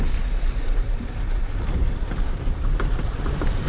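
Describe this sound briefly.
Jeep driving slowly over bare rock: a steady low engine rumble, with scattered sharp clicks and knocks from the tyres and body on the rock.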